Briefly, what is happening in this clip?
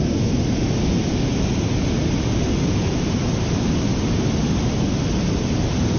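Steady rush of river water pouring over a dam spillway and through the rapids below it, with wind rumbling on the microphone.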